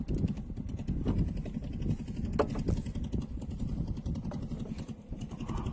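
Small boat engine running steadily with a rapid, even putter.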